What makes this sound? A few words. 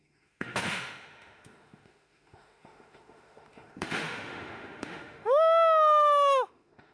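fireworks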